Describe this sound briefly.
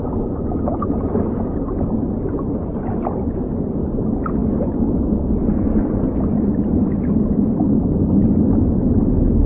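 Muffled underwater sound of shallow water heard through a submerged camera: a steady low rumble of moving water with scattered faint clicks.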